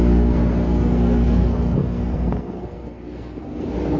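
Speedboat's outboard motor running at speed, with its wake churning behind. About two and a half seconds in it drops off for about a second, then picks up again.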